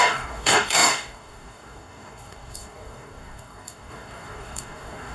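Chef's knife chopping mint leaves on a wooden chopping board: three louder strokes in the first second, then a few sparse light taps.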